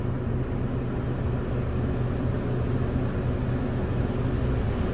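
Steady low hum and rumble of a city bus heard from inside the passenger cabin.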